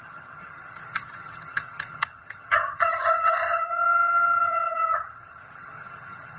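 Rooster crowing once: a single cock-a-doodle-doo lasting about two and a half seconds, held steady at the end and cut off abruptly. A few short sharp clicks come just before it.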